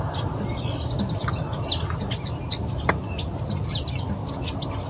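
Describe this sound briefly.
Birds chirping: many short, high calls, scattered irregularly, over a steady low background rumble, with an occasional faint click.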